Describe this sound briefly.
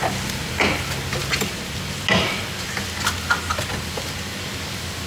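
Scattered sharp metallic clicks and taps from hand tools working on a washing machine's motor.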